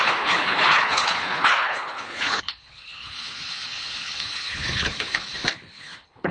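Thin corrugated sheet steel being worked by hand, a dense crackling and scraping; about two and a half seconds in it breaks off and a cordless drill runs with a whine that slowly falls in pitch as it bores into the sheet-metal pipe cover, followed by a few sharp clicks.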